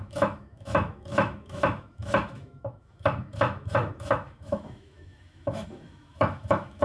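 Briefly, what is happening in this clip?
Kitchen knife slicing red onions on a cutting board.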